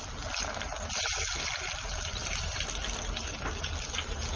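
Green plantain vadas deep-frying in hot oil: a steady sizzle with small crackles, swelling a little about a second in.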